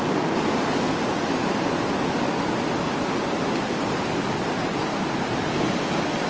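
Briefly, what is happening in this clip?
Ocean surf breaking and washing over rocks along a rocky shore, a steady, even rush of water noise.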